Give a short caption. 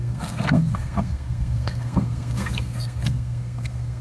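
Savannah monitor biting and chewing a mouse: scattered short clicks and crunches from its jaws.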